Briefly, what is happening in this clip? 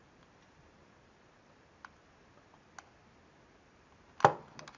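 A small candy box being handled and turned over in the hands: a few light clicks.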